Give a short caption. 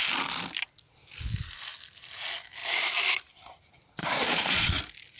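White fertilizer granules poured from a cut plastic bottle onto compost, a rattling, rustling pour in several spells along with crinkling of the plastic.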